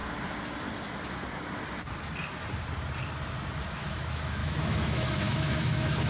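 Low rumble of an approaching GO Transit commuter train, growing steadily louder from about two and a half seconds in over a background of road-traffic noise.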